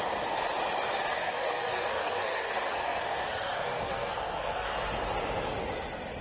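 Passenger coaches of a steam-hauled train running past at speed: a steady, loud rush of wheels on rail. Near the end the noise falls away as the rear of the train, a Class 47 diesel locomotive, goes by and recedes.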